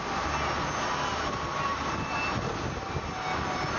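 A boat's engine droning steadily under wind and rushing water as the boat runs over choppy sea.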